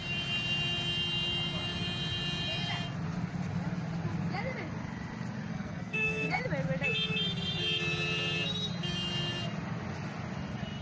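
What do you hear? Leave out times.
Jammed street traffic.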